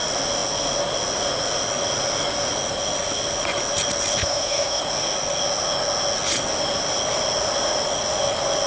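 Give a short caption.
Night insects chirping.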